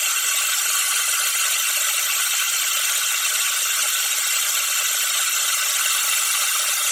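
Metal lathe running, its chuck spinning a metal bar as the tool turns it down; a steady, even mechanical noise that keeps the same pace throughout.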